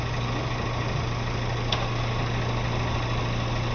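A car's engine and cabin noise, a steady low hum, as the car brakes to a stop. There is one faint tick about two seconds in.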